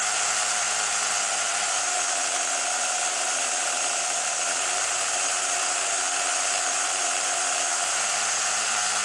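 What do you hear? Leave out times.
Glow-fuel engine of a Tamiya TGX 1/8 nitro RC car: a few light clicks.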